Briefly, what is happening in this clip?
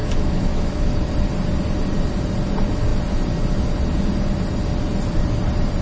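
Steady background rumble and hiss with a constant hum, unchanging throughout, with no distinct strokes or knocks standing out.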